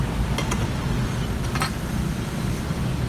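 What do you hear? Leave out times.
Steady low traffic rumble from passing vehicles.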